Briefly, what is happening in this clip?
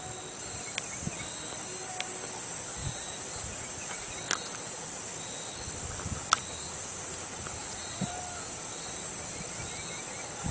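Insect chorus: a steady high-pitched trill with a chirp repeating regularly beneath it, and scattered fainter chirps.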